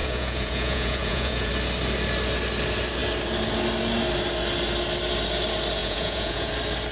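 Seaplane's turboprop engine running steadily as the aircraft moves on the water after touchdown, heard from inside the cabin, with a high whine that sags a little in pitch mid-way and comes back up.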